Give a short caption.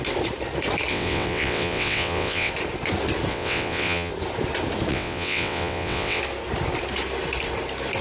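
Hobby side cutters snipping plastic model-kit parts off their runners and trimming the gates.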